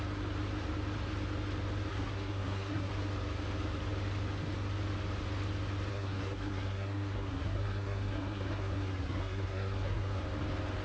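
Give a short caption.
A 40 hp outboard motor driving a small boat, running steadily under way, with water rushing past the hull.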